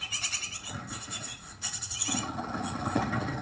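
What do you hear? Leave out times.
Great tit nestlings' begging calls: short bursts of very fast, high chittering, several in a row, coming through a television's speaker.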